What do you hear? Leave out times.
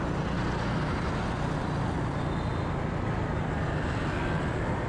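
Steady wind and road noise from riding a scooter in traffic.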